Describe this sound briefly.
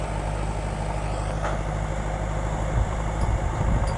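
Diesel engine of a JCB 3DX backhoe loader running steadily at a low, even note, with a few faint clicks.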